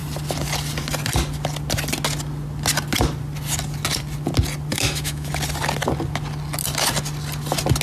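1994 Topps baseball cards handled and flicked through one by one: irregular sharp clicks and snaps of card stock sliding off and slapping against the stack. The cards are partly stuck to each other. A faint steady low hum runs underneath.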